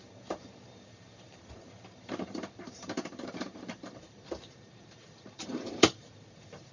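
Belongings being handled while tidying a room: a few light clicks, a stretch of rustling in the middle, and a sharp knock near the end, as things are put away at a set of drawers.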